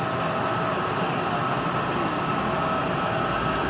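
Yurikamome rubber-tyred automated guideway train running slowly along its concrete guideway, heard from inside the front of the cabin: an even rolling rumble with a steady high whine.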